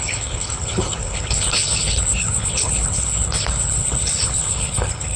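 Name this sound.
insects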